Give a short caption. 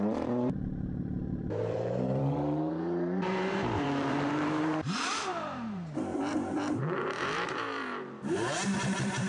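BMW M4's twin-turbo straight-six through a straight-pipe exhaust, revving and accelerating hard: loud, with the pitch climbing and dropping again and again through revs and gear changes.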